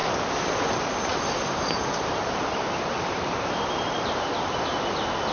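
Steady outdoor background hiss, with a faint, high, thin bird call repeating a few times from about three and a half seconds in.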